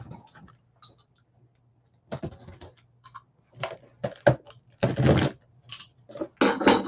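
A box-cutter blade slits packing tape on a cardboard box, and the box is handled. After a quiet first two seconds come a series of short scraping, rustling bursts.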